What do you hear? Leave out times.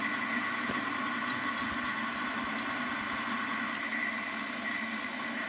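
Warco metal lathe running with the spindle turning, a boring bar cutting under power feed in the bore of an aluminium blank: a steady hum with a higher whine that holds even throughout.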